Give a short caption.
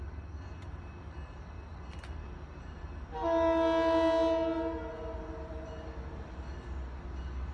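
Approaching Metro-North commuter train sounding its horn in three blasts: long, short, long.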